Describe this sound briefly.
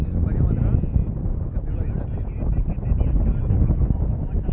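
Airflow of a paraglider flight buffeting the camera microphone.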